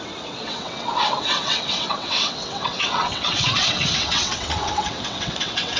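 Busy outdoor promenade ambience: indistinct voices of passers-by and scattered short taps and clicks. A low engine rumble rises about three and a half seconds in and fades near the end.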